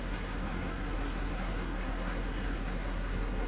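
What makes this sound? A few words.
tractor engine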